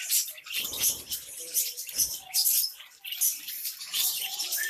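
Flock of budgerigars chattering with rapid, high-pitched chirps and a few short whistles.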